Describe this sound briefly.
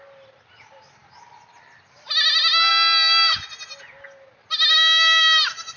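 Young goat kids bleating over and over.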